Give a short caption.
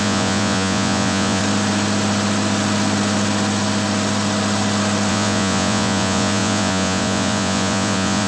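Massey Ferguson 399 tractor's six-cylinder diesel engine running steadily while driving.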